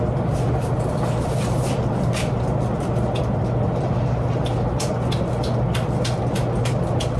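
52-inch Hunter Original ceiling fan running at speed: a steady motor hum and the rush of air off the blades, with scattered faint clicks.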